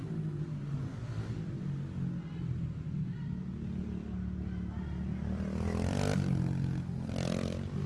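Dirt bike engines running inside a large indoor motocross hall, with two louder bursts of revving about six and seven and a half seconds in.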